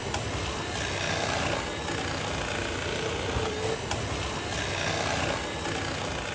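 Electric food processor running, its motor whirring steadily as cucumber is pushed through the slicing disc.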